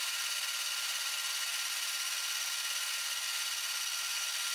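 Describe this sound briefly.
Metal lathe running with a drill bit in its chuck.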